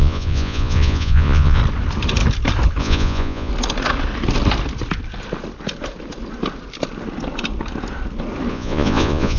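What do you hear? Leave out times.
A downhill mountain bike rides fast over a dirt jump trail, with wind rumbling across the on-board microphone. Clicks and knocks come from the bike as its tyres and suspension hit the dirt.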